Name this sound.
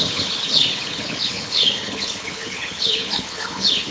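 birds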